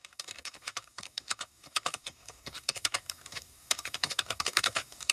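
Rapid, irregular clacking of keys on a computer keyboard being typed on.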